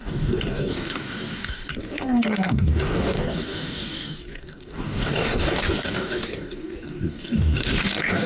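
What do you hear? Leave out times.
Underwater noise picked up by a submerged camera: water rushing over the housing in uneven surges, with a few low rumbles.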